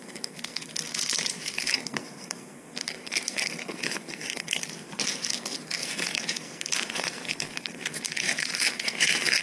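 Crinkling and rustling of a small plastic packet of fishing tackle being handled and picked at with the fingers, with irregular small clicks and crackles.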